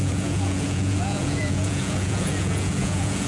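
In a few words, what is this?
race car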